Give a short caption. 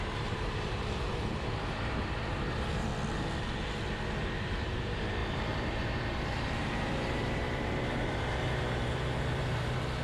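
Scooter engine running under way on the road.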